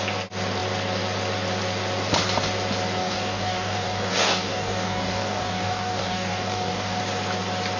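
Steady low kitchen hum, with a sharp click about two seconds in and a short breathy sound near the middle as a spoonful of curry is tasted.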